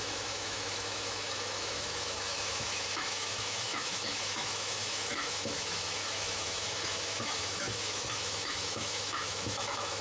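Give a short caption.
Onions, tomatoes, green chillies and spices sizzling in a little oil in a non-stick frying pan, stirred with a stainless-steel slotted spoon.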